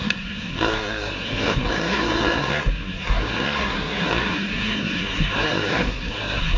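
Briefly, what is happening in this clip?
Dirt bike engine ridden along a rough trail, its pitch rising and falling over and over as the throttle opens and closes, with low thuds throughout.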